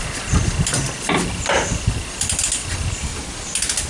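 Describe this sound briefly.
Ratchet wrench clicking in short, irregular strokes as the Toyota 1NZ engine is turned over by hand, with oil squirted into the cylinders to build up compression.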